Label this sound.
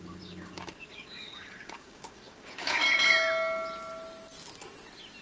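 rooster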